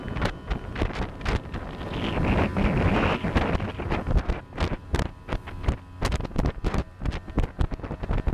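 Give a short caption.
Heavy wind buffeting the microphone in irregular gusts, over the low steady drone of a boat motor running on the water.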